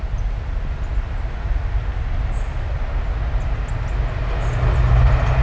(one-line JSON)
{"title": "all the mornings of the ... - aug 16 2013 friday 07:22", "date": "2013-08-16 07:22:00", "latitude": "46.56", "longitude": "15.65", "altitude": "285", "timezone": "Europe/Ljubljana"}